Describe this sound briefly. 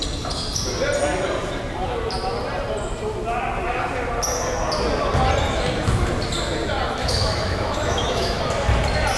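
Basketball game on a hardwood gym floor: a ball bouncing in repeated thuds, with players' voices calling out indistinctly, heard in a large gym hall.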